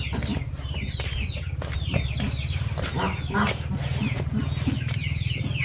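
Chickens calling: a long run of quick, high, falling calls, over a steady low hum that drops a little near the end.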